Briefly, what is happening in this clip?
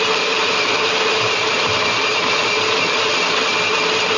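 Spinn coffee maker's built-in grinder motor starting up with a low hum.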